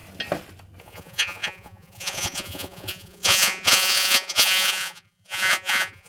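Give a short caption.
A cordless power tool spinning the bolts of a clutch pressure plate on a Jeep Wrangler's flywheel, in several short bursts with pauses between.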